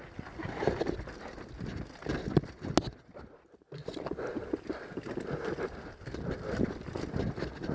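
Downhill mountain bike rattling and clattering over a rocky dirt trail: irregular knocks from the frame and suspension over rocks, with tyre noise on dirt. The sound briefly drops almost to nothing shortly before the middle.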